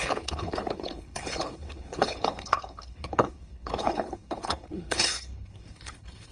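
Metal spatula scraping and clinking against an iron kadhai as chunks of multani mitti (fuller's earth clay) are stirred and turned while roasting over a wood fire, the chunks knocking against the pan. The strokes come in an irregular run and ease off about five and a half seconds in.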